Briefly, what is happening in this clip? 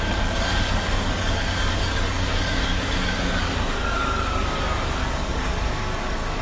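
Diesel engines of single-drum road rollers running with a steady low rumble.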